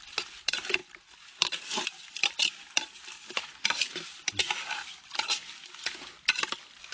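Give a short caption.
Metal spoon stirring and scraping inside a metal pot, mixing raw chicken pieces with herbs, leaves and chilli paste: a continuous irregular run of short clinks and scrapes.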